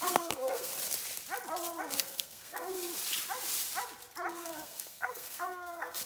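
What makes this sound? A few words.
dog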